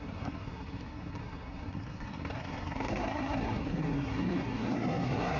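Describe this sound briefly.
ATV engine idling.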